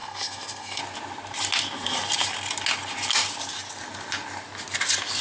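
A sheet of origami paper being creased and pressed into a box shape by hand: soft rustling and crinkling of the paper, broken by a handful of sharp crackles.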